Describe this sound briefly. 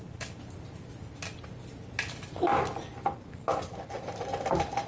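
A small plastic toy figure is handled on a table: scattered light clicks and taps.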